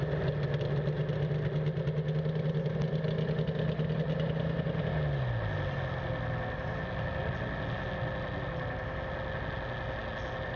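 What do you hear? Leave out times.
Garden pulling tractor's engine running steadily at speed.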